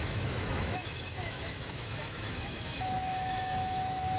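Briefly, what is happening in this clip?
Double-stack intermodal freight cars rolling past with a steady rumble of wheels on rail, and a high whine of wheel flanges squealing on the tight curve.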